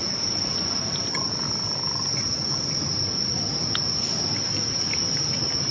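Insects trilling in one steady high-pitched drone, with a single sharp click about three and a half seconds in.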